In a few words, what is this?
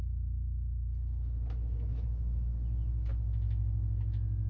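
rumble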